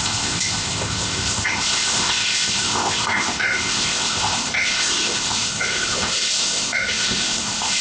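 Wooden spatula stirring cubed carrots, potatoes and peas as they fry in oil in a metal pan: a steady sizzle with repeated swishing strokes and occasional short knocks of the spatula against the pan.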